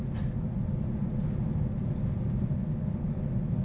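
Steady low rumble of a Boeing 929 jetfoil cruising, its gas turbines driving the water jets, with a faint steady hum above the rumble.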